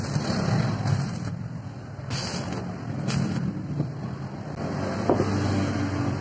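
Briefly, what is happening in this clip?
Stick (arc) welding crackling in several short bursts as tack welds are laid on a steel tube-and-bar joint, over a steady low hum.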